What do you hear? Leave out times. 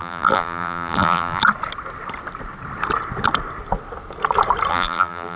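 Water heard through a submerged camera: a dull, muffled steady hiss with many scattered sharp clicks and crackles.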